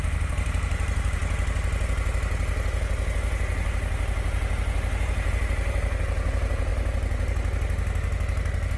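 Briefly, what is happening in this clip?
Harley-Davidson Low Rider S's Milwaukee-Eight 117 V-twin engine idling steadily through its exhaust, with a deep, evenly pulsing note.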